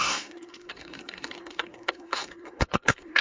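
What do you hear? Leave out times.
Pallet-wood boards being handled and knocked into place, a run of scattered sharp clicks and knocks.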